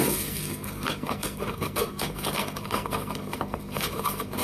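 Packaging and products being handled: a string of short rustles, crinkles and light taps.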